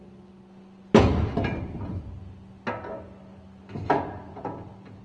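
Heavy steel support halves clanking against each other and the metal platform as they are fitted around a piston rod: four metallic knocks, the first and loudest about a second in, each ringing briefly.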